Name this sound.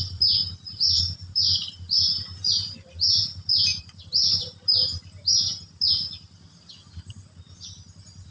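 bird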